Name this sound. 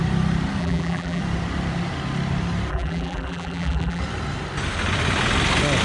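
vehicle engine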